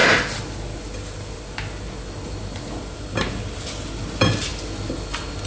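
Raw potato slices being handled in a glass baking dish: a brief clatter at the start, then faint taps and clicks of slices being laid against each other and the glass, twice near the middle.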